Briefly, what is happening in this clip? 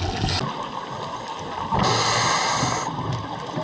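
Scuba diver breathing through a regulator underwater.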